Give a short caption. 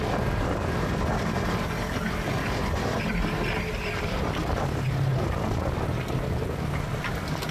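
Side-by-side UTV engine running steadily at speed, mixed with tyre noise on the dirt track and wind across the open cab.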